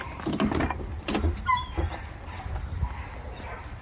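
Rear door of a 1986 Chevy Caprice being unlatched and swung open: a few sharp clicks and clunks from the handle and latch in the first two seconds.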